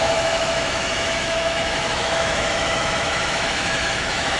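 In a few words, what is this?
traffic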